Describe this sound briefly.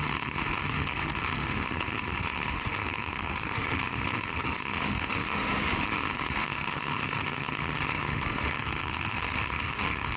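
Bandolero race car's engine running steadily, heard from inside the open cockpit, with its low note swelling now and then.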